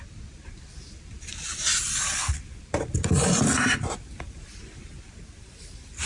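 Handling noise as a hand rubs and scrapes over a phone and the table top. There are two rubbing bursts about a second long each, the second louder and with a few clicks, then a short rub near the end as the watch is touched.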